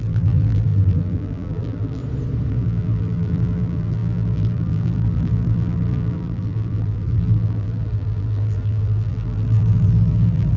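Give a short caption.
Four-wheel-drive vehicle's engine running steadily while driving.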